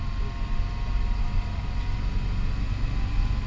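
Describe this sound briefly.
Motor of the camera vehicle running steadily ahead of the runners: a low rumble with a faint steady whine at several pitches.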